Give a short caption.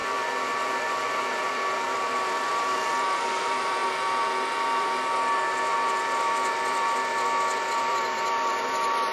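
Brown & Sharpe Micromaster surface grinder running, its wheel grinding the faces of small custom spacers held on the magnetic chuck as the table traverses: a steady whine with a few held tones over a grinding hiss.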